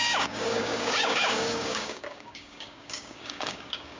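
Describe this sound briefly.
Pneumatic nut runner whining in about five short runs, the pitch rising and falling in each, as it drives bolts into an engine crankcase.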